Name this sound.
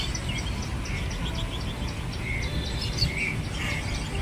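birds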